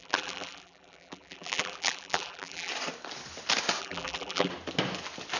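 Packing tape on a cardboard box being slit and torn loose, then the cardboard flaps folded open and the contents shifted: a run of scrapes, crinkles and knocks.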